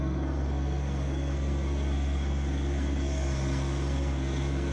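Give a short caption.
John Deere 1025R subcompact tractor's three-cylinder diesel engine running steadily.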